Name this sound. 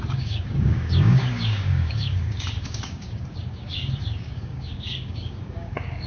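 birds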